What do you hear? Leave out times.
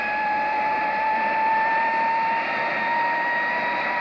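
de Havilland Vampire's jet engine whining.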